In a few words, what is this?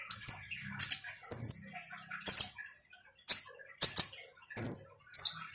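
sunbird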